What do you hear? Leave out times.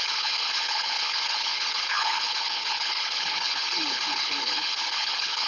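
A steady high-pitched hiss with faint steady whine tones running through it.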